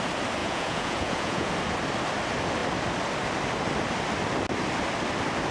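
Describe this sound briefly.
Waterfall and the fast river rapids below it, rushing over rocks in a loud, steady roar of water.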